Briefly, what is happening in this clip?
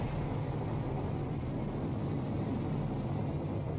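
Jupiter-C rocket's first-stage engine firing at liftoff: a loud, steady rush of noise, heaviest in the low end.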